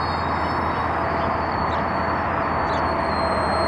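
GO Transit bi-level commuter train moving slowly: a steady running noise with a low hum, and thin high wheel squeals held over it.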